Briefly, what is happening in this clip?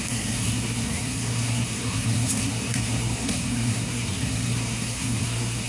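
A steady mechanical hum, as from a motor or fan running.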